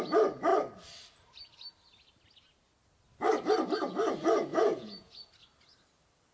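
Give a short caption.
German Shepherd barking in rapid volleys.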